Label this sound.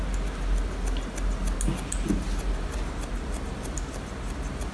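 scissors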